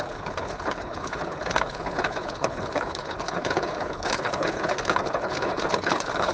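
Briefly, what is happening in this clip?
Heavy rain mixed with hail drumming on the car's roof and windshield, a dense, steady clatter of impacts heard from inside the car.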